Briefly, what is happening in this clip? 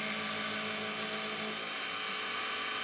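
Small Syil X3 benchtop CNC mill running, its spindle driving a 6 mm end mill through a metal enclosure, with a steady hiss of coolant spray.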